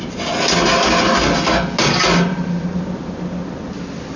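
Metal baking tray gripped with pliers and slid out of a toaster oven: metal scraping on the oven's wire rack, with two sharp clanks about two seconds in.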